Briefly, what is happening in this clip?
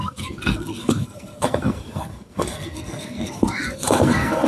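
Hands crushing crumbly cement chunks in a bowl of dry cement powder: a soft crunching and sifting, with occasional sharp clicks and knocks.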